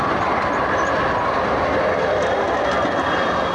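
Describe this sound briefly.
GVB Amsterdam street tram running along the rails.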